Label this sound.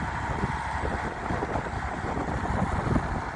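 truck engine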